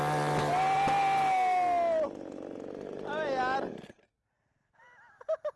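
Two-stroke petrol chainsaw running at full throttle for about two seconds, then the throttle is let off and the engine speed falls away. Voices follow, with a short silence before bursts of laughter near the end.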